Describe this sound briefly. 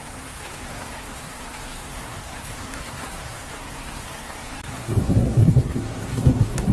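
Steady rain falling through a thunderstorm.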